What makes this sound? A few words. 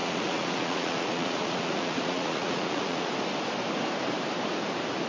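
river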